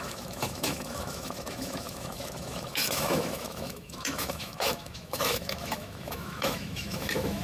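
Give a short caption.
A steel spoon stirs thick curry in an earthenware clay pot.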